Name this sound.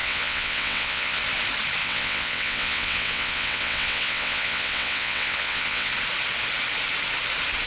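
fountain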